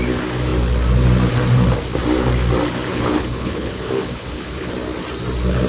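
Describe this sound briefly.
Electric high-pressure plunger-pump car washer running under load: a steady motor-and-pump drone, with the hiss of the water jet spraying on top.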